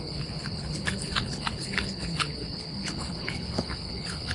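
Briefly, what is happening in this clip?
Raccoon eating from a plastic slow-feeder bowl: irregular small clicks and crunches of chewing and of its paws and snout knocking on the plastic, over a steady high trill of night insects.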